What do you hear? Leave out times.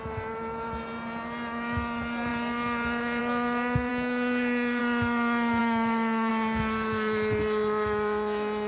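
Rossi .60 two-stroke glow engine of a model F-18 pusher-prop plane in flight, a steady high-pitched buzzing drone.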